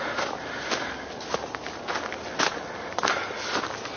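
Footsteps on dry leaf litter and dry grass, a short crunch at each step, about two steps a second at a walking pace.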